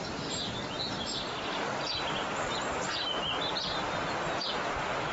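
Garden birdsong: small birds chirping in short, high notes scattered through, over a steady background hiss.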